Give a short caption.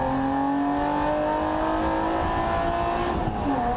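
Race car engine heard from inside the cabin, pulling hard up a hill climb.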